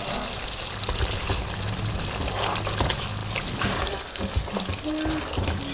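Thick mutton curry simmering in a pot, bubbling and sizzling with small pops, and a spatula stirring through it near the end.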